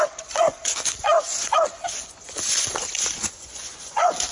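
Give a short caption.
A 10-month-old beagle giving tongue while trailing a rabbit by scent.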